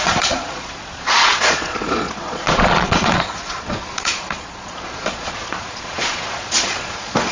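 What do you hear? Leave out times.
Scattered clicks, knocks and brief scuffs of someone handling things and moving about.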